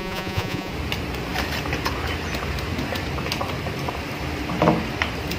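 Light, scattered taps and clicks of cockatiels' feet and beaks on a wooden tabletop, with a louder bump about four and a half seconds in, over a low steady background hum.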